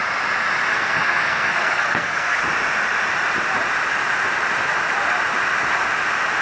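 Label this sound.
fire hose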